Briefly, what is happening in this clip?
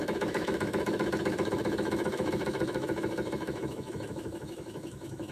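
Georges Carette 1911 hot air engine running, a fast, even mechanical clatter from its piston and linkage.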